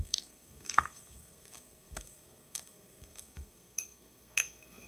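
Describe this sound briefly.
Silicone spatula mashing and stirring softened cream cheese in a glass bowl: soft squishing and scraping with many small clicks and taps against the glass.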